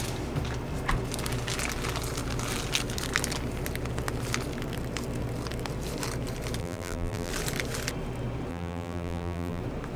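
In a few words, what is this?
food preparation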